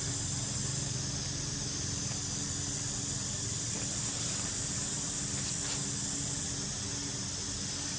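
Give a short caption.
Outdoor background ambience.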